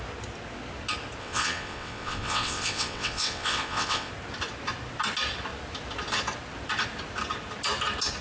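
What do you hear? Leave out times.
Irregular sharp clicks and taps of hand tools on the metal bolts and porcelain of a toilet tank as the tank-to-bowl bolts are tightened, some coming in quick clusters.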